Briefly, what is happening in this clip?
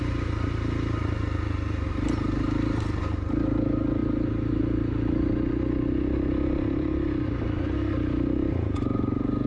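Honda CRF300L Rally's single-cylinder engine running steadily as the bike is ridden along a dirt road, its note shifting slightly a few times with the throttle.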